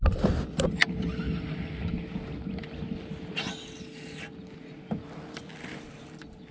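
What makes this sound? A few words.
trolling motor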